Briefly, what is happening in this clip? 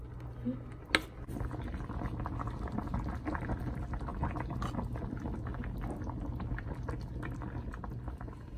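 Pot of tteokguk broth boiling.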